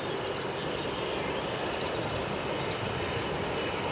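Steady, distant rumble of jet aircraft engines with a faint high whine, and a few short high chirps about half a second in.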